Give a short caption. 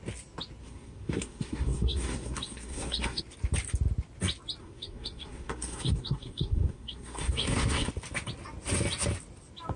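Baby chicks peeping: many short, high cheeps scattered throughout. Between them come sharp taps and rustles of the chicks pecking and scratching in loose pine wood shavings.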